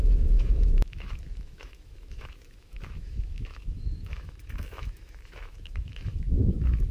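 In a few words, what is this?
footsteps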